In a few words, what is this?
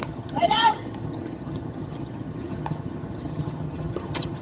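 pickleball paddle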